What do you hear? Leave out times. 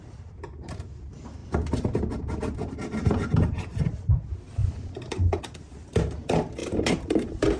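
A knife scraping and prying at the hardened dough seal around an aluminium pot's lid.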